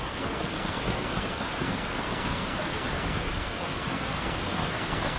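Waterfall cascading over rocks: a steady, unbroken rush of falling water.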